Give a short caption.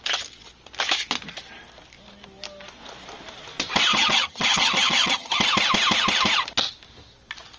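Airsoft MAC-10 submachine gun firing full-auto bursts of BBs, a rapid rattle of clicks.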